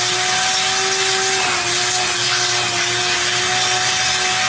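Barber's vacuum hose run over a boy's head to suck loose cut hair out, its motor running with a steady whine and rushing air. The pitch dips slightly about one and a half seconds in.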